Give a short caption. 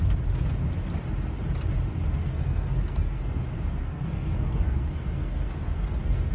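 Steady low road rumble inside a moving car's cabin: tyres rolling on a snow-packed road together with the engine at a steady cruise.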